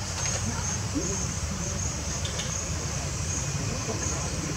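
Insects chirring in a steady, high-pitched, pulsing drone, with a low rumble underneath.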